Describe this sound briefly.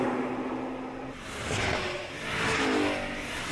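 Several cars passing one after another on a soaked race track, their tyres hissing through standing water and each engine note dropping in pitch as the car goes by.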